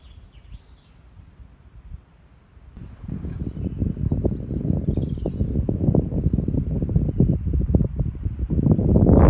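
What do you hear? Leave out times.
A small songbird singing a short, high, descending phrase, repeated several times.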